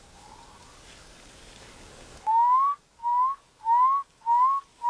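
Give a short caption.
A person whistling. First come two slow rising notes.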